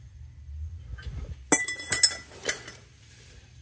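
Metal parts of an old vapor-steam direct return trap clinking as they are handled: a sharp clink nearly two seconds in that rings briefly, then a few lighter clinks.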